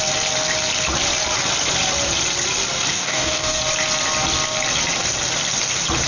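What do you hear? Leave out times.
Breaded chicken fillets deep-frying in a pan of hot oil: a steady, loud sizzle.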